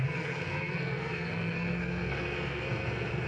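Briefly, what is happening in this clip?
Monster truck engine heard from inside the cab, running steadily.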